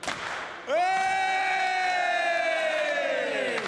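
A huddle of footballers yelling together: a sharp knock and a short burst of shouting, then one long shared shout held for about three seconds, its pitch sagging as it ends.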